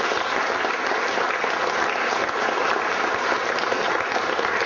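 Theatre audience applauding, a dense, steady clapping that holds level throughout.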